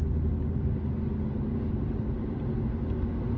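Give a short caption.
Inside a moving car on a highway.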